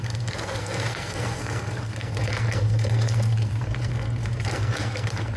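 Plastic bag of frozen riced cauliflower crinkling as it is handled and shaken out into a frying pan, with scattered small rustles and ticks over a steady low hum.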